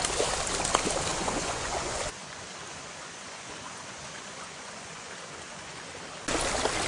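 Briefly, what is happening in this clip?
Creek water running and splashing as a hooked rainbow trout thrashes at the surface, with short splash sounds over the steady rush.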